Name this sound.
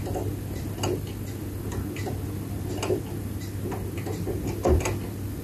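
pendulum clock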